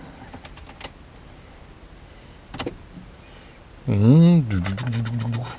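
A few sharp clicks as the ignition key is turned in a Ford Ranger's lock to start it. No engine running is heard. About four seconds in comes the loudest sound: a man's drawn-out wordless voice, rising and falling in pitch.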